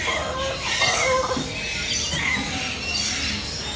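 Feather-footed chickens clucking, a few short calls in the first second and a half, then quieter, with faint bird chirps in the background.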